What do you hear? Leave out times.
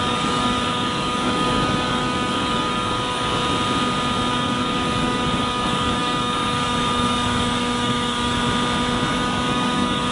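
Electric motor and propeller of a foam FPV plane whining steadily in flight, heard from the camera on board, with air rushing past.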